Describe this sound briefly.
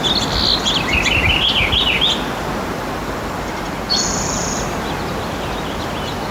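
Songbirds singing.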